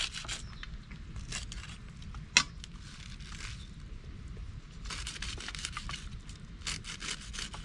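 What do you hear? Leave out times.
Squash shoots being torn and stripped by hand: repeated bursts of tearing and crackling.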